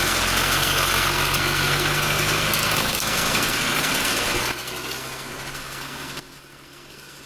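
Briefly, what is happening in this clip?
Heavy diesel machinery running at a wood-chipping site: the Fiat 140-90 tractor's engine and the chipper it drives.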